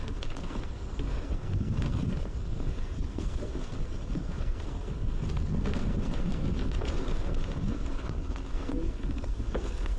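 Mountain bike riding over a leaf-covered dirt trail: tyres crunching and rolling on leaves and dirt, the bike rattling and clicking over bumps, over a steady low rumble.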